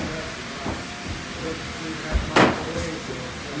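Spray adhesive hissing steadily, with a short loud burst of spray about two and a half seconds in and a briefer one half a second later; faint voices behind it.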